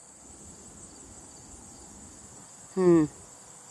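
Steady, high-pitched insect chorus. About three seconds in, a short, loud, voice-like sound that falls in pitch.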